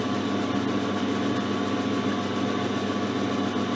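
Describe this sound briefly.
Small metal lathe running steadily with a constant motor hum while turning a stainless steel bar.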